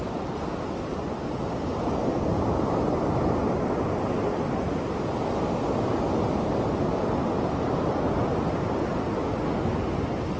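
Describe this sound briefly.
Surf breaking on a sandy beach.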